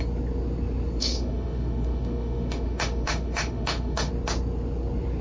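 Six light, sharp taps in quick succession, about three a second, from a small gold vial being tapped to knock its gold out for weighing, after a brief soft hiss.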